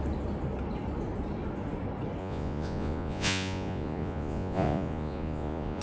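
A drink sipped through a straw: one short hissing slurp a little past halfway, over quiet room tone, followed about a second later by a soft low sound.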